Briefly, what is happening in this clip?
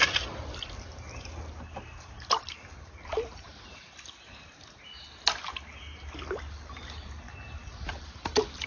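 Solo canoe paddling: water dripping and trickling off the wooden paddle blade with light splashes at each stroke, and scattered sharp knocks.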